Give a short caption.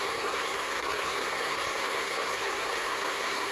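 Small metal-cutting bandsaw cutting through an aluminium plate.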